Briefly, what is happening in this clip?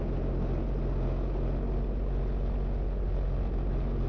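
Sea-Doo Fish Pro jet ski engine running steadily underway, a constant low drone with a rushing hiss over it.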